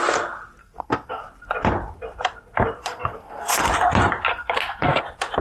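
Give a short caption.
Hard plastic clicking, cracking and scraping as the white plastic mounting clips holding a bi-xenon headlight's projector are squeezed and released and the projector is worked loose in its plastic housing. Many irregular sharp clicks and short scrapes.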